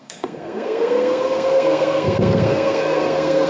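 A click as the Multipro Expert 160A inverter welding machine is switched on, then its cooling fan spins up: a hum that rises in pitch and levels off into a steady whir with air hiss. A single knock about two seconds in.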